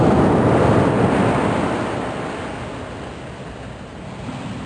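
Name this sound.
sound effect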